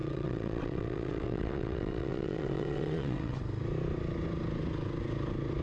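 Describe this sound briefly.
Motorcycle engine running steadily under way, heard from the bike itself.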